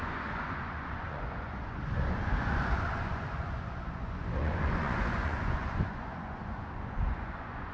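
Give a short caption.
Motorway traffic on the autobahn: a steady rush of tyre and engine noise.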